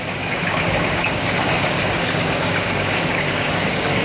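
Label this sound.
water fountain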